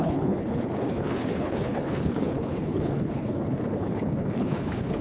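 Steady wind noise on the microphone over the rush of water along a fishing boat's hull, an even roar with no clear tone.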